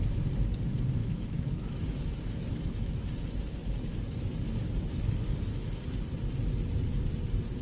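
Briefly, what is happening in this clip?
Car driving on a rain-soaked road, heard inside the cabin: a steady low rumble of engine and tyres on wet asphalt.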